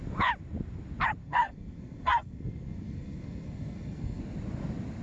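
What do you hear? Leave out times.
Puppy barking.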